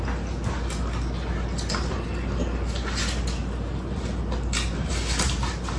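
People chewing and eating takeout food, with scattered small clicks and rustles from plastic forks, napkins and foam containers over a low steady hum.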